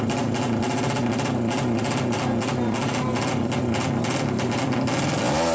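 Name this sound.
motorcycle engine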